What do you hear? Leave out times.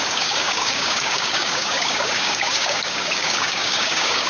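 Mountain stream running steadily: an even rush of flowing water with fine trickling and small splashes throughout.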